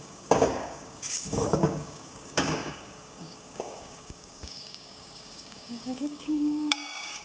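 Sliced onions frying in oil in a nonstick frying pan with a soft sizzle, broken by several clattering knocks of pots and utensils being handled on the stove about a half, one and a half and two and a half seconds in.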